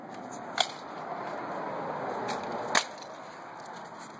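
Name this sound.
squeaky toy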